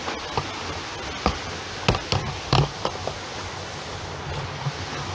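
Boots and hands scuffing and knocking on rock and dry dirt during a scramble down a steep rocky slope, a handful of sharp knocks in the first three seconds. Under them is a steady rushing hiss of falling water.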